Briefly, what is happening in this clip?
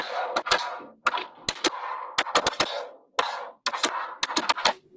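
Small magnetic balls snapping together with sharp clicks in quick irregular clusters, a softer rattle between the clicks as strips of balls are slid over the tabletop and pulled onto the sheet.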